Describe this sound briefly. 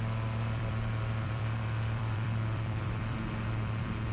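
Bat Hawk's Rotax 912 ULS four-cylinder engine and three-bladed E-prop propeller going to full takeoff power.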